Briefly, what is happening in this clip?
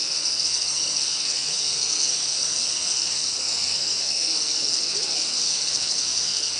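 Steady high-pitched shrill drone of insects, unbroken throughout.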